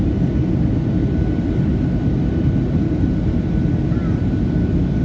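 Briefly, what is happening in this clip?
Jet airliner cabin in flight: the wing-mounted turbofan engine and rushing air heard from a window seat as a steady low rumble, with a faint steady high whine above it.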